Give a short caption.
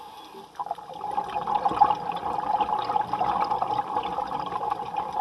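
Underwater recording of a scuba diver breathing through a regulator.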